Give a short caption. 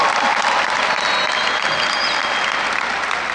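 A large audience applauding and cheering.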